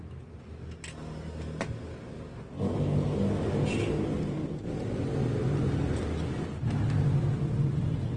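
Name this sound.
engine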